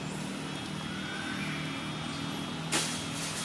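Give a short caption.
A motor vehicle's engine hums nearby and grows louder.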